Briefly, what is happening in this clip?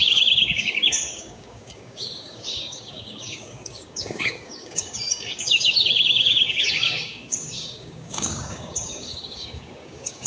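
Small birds chirping, among them the house sparrows feeding on the ground, with short high chirps throughout.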